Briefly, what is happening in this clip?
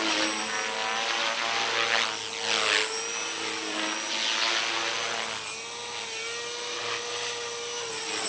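Align T-Rex 450 Sport electric RC helicopter flying: a continuous high whine from its motor and rotor, bending up and down in pitch and swelling and fading as it manoeuvres and passes by.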